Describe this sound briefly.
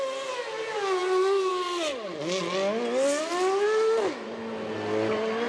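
The Ferrari Type 056 2.4-litre V8 of a 2013 Sauber C32 Formula 1 car, held at high, steady revs while spinning its rear tyres in a burnout donut.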